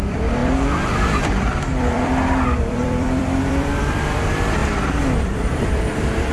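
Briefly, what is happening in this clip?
Supercharged Isuzu KB 320 3.2-litre V6 accelerating under boost, heard from inside the cab over heavy road and wind rumble.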